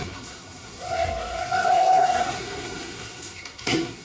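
Elevator car and landing doors opening at a floor: a door-operator motor whine rising slightly in pitch for about a second and a half over a low rumble, then a sharp clunk near the end as the doors reach the open position.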